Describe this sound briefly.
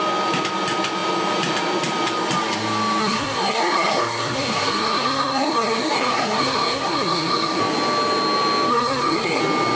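Kirby Heritage 2 upright vacuum cleaner switched on.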